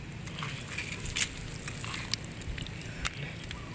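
Wind rumbling on the microphone, with scattered small clicks and wet crackles as fish and shrimp are handled in shallow water.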